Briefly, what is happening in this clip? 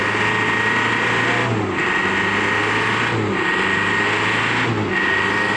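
Truck engine running hard under load on a steep muddy climb.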